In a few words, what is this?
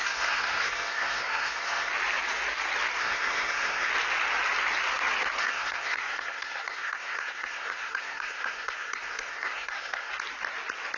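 applause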